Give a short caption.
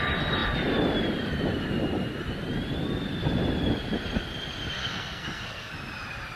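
Mitsubishi F-2A fighter's F110 turbofan whining on landing approach, its high whine wavering and slowly falling in pitch as the jet passes. Gusty wind buffets the microphone.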